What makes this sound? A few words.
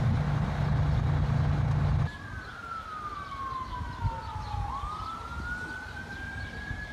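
siren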